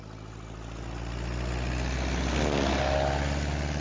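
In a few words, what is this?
motor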